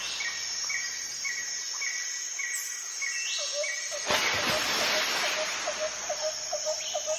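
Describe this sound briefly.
Nature-sound background track: birds chirping and a cricket chirping in quick pulses.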